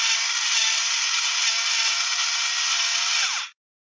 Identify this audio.
Sound effects > Objects / House appliances
electric-pepper-mill
An electric grinder buzzing as it crushes pepper. Recorded with Zoom H6 and SGH-6 Shotgun mic capsule.